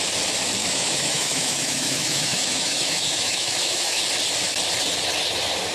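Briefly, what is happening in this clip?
OO gauge model passenger trains running on the layout, wheels rolling on the track with a steady rushing noise and a faint motor hum.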